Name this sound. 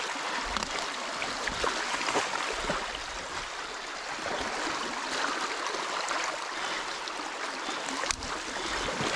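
flowing water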